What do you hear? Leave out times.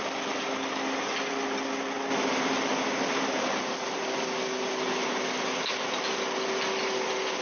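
Stoneslinger truck's slinger conveyor running and flinging gravel: a dense, continuous rattle and hiss of stones with steady machine tones underneath. The sound changes abruptly several times.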